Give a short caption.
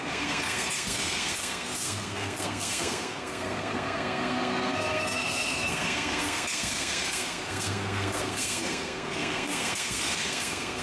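Pneumatic wire mesh welding machine working through its cycle, welding ribbed steel rebar into mesh: repeated metallic clanks in a steady rhythm as the welding heads press down and release.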